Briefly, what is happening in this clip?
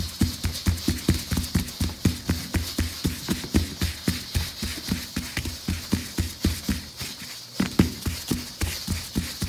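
Gloved hands patting and pressing a round of dough flat on a floured plastic mat.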